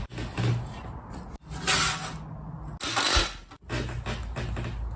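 Clunks and scrapes of a 2 mm sheet-steel bracket being worked in a homemade sheet-metal folder. The sound is broken by several abrupt cuts, and the two loudest sounds are short, harsh scrapes about two and three seconds in.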